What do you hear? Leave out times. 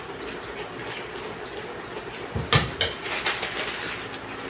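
A spatula tapping and a plastic piping bag crinkling as buttercream icing is spooned into the bag.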